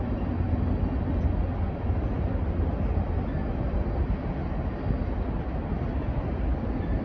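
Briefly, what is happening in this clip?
Freight train of coal hopper cars rolling past: a steady rumble of steel wheels on the rails, heaviest in the low end and even throughout.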